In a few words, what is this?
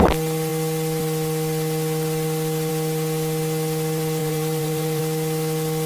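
film soundtrack hum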